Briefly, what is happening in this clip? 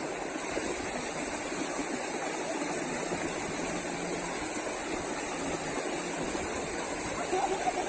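Stream water running over rocks close by, a steady rush of flowing water.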